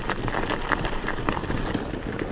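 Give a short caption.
Cube Stereo Hybrid e-mountain bike riding a rough trail: tyres crunching over stones and roots, with the bike rattling.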